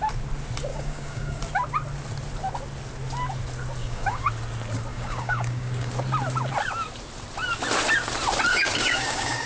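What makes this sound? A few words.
poultry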